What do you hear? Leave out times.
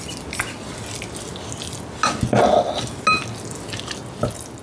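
Chopsticks and a spoon tossing dressed greens in a small glazed bowl: soft wet stirring with scattered light clicks of the utensils against the bowl, a few of them ringing briefly.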